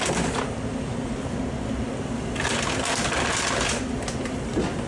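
Frozen breaded chicken patties being set down in a ceramic baking dish: quick clusters of light clicks and taps, one right at the start and another about three seconds in, over a low steady hum.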